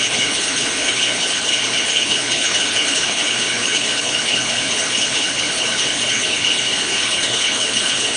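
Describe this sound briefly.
Metal lathe running with a hand tool, apparently a file, held against the face of a spinning locomotive wheel, making a steady scraping, grinding noise.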